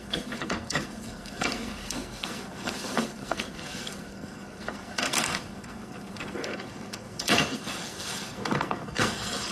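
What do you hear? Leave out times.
Cloth wiping and rubbing over the plastic casing of an all-in-one printer, with scattered light taps and clicks of hands and cloth on the plastic and a few sharper knocks.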